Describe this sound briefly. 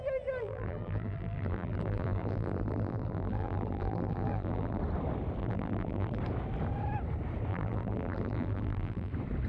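Loud, steady wind rumble on the microphone of a moving mountain bike, sustained for most of the stretch.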